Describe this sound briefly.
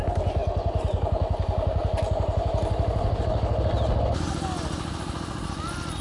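The engine of a vehicle moving along a road, running with a fast, even pulse.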